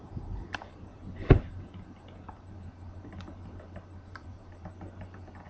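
A cat kneading a cloth at close range: scattered faint clicks and rustles as its paws work and its claws catch the fabric. One sharp thump about one and a half seconds in.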